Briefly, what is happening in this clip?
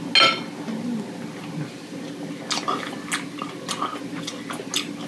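A person chewing fresh pineapple.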